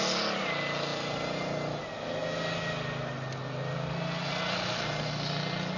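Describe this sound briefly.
Type 87 self-propelled anti-aircraft gun's diesel engine running as the tracked vehicle drives, its revs rising and falling again and again, with a thin high whine wavering above it.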